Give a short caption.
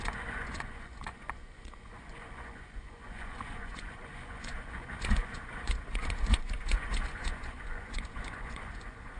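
Mountain bike ridden along a dry dirt singletrack: tyres rolling over dirt with the bike rattling and knocking over bumps, and wind on the microphone.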